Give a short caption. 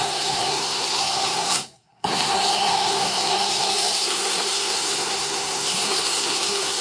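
Tribest personal blender's motor running, blending a fruit smoothie in its jar.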